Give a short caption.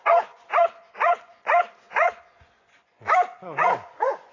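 West Siberian laika barking up at a bear treed above it, a tree-bark.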